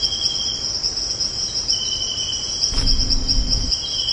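Insects trilling: one steady high trill runs throughout, and a second, slightly lower trill comes in and out three times.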